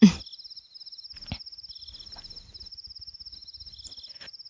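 Crickets trilling steadily in a rapid high pulse, with a faint click about one and a half seconds in.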